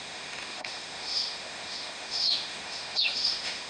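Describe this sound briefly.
Recorded birds chirping, played from an iPad's speaker.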